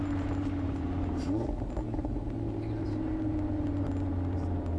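Audi RS3's turbocharged five-cylinder engine running while the car is driven, picked up by a microphone in the engine bay. Its note sinks slowly and twice jumps quickly up in pitch, about one and a half seconds in and again near the end, before sinking again.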